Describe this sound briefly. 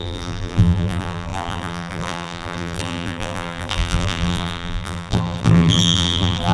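Table tennis balls clicking off bats and tables in rallies, with irregular sharp taps throughout. A few dull thumps stand out.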